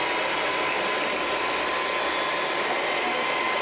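Electric hand mixer running at a steady speed with a constant whine, its beaters creaming butter with icing sugar for butter icing. It stops abruptly at the end.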